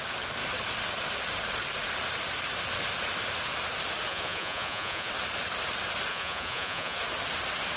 Auditorium, Lyon, France - Fountain - Fontaine
Tech Note : Sony PCM-M10 internal microphones.